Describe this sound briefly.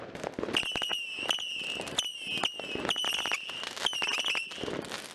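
Consumer firework cake (box) going off close by: rapid, irregular crackling and banging shots.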